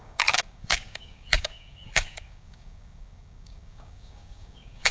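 SIG P320 Spectre Comp 9mm pistol firing: three shots about two-thirds of a second apart, then a fourth after a pause of nearly three seconds. The pistol is cycling round after round without jamming.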